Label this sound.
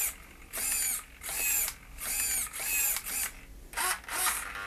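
servo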